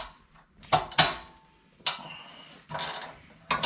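Hand ratchet wrench clicking in several short bursts as the bracket bolts are run in and tightened.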